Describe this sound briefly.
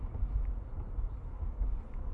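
Steady low rumble of a car's road and tyre noise on wet pavement, heard from inside the cabin while driving.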